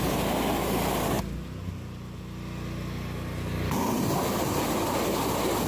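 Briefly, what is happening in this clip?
Pressure washer jet spraying steadily onto a zero-turn mower's deck, rinsing off soap and packed-on grass.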